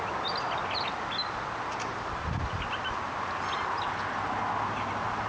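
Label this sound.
bird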